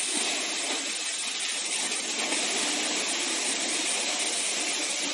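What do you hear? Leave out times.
Small electric corn sheller running while shelling cobs: a loud, steady, noisy whir with no pauses.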